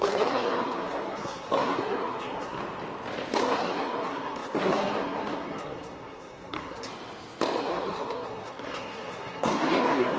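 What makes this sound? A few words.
tennis ball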